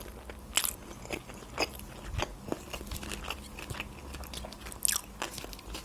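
A person chewing a mouthful of sushi roll, with irregular sharp mouth clicks and crunches.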